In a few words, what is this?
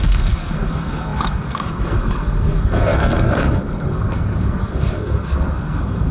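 pellets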